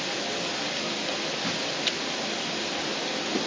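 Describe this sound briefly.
Steady hiss of water spraying from a leak at a fire hydrant standpipe feeding the hose lines.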